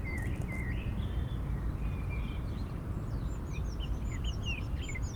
birds and sheep
the city, the country & me: may 8, 2011
Radevormwald, Germany, 8 May, 19:22